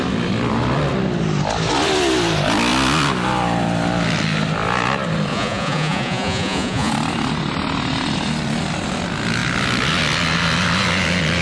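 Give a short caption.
Motocross bike engines running and revving on a dirt track, their pitch rising and falling as the riders open and close the throttle.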